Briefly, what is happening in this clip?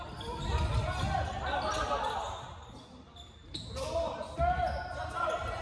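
Indoor volleyball rally: the ball is struck and hits the floor in sharp smacks, among the calling and shouting voices of players and onlookers, echoing in a large gymnasium.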